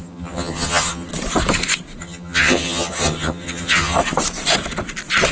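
Paper pages of a comic book being turned and leafed through: faint, irregular rustles and soft flips.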